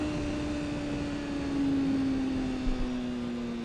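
Honda CBR600F4i's inline-four engine heard onboard, holding a steady note that sinks slowly in pitch as the bike slows, under a constant rush of wind noise.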